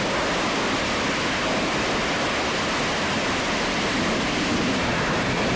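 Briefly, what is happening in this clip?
AV-8B Harrier II jet engine.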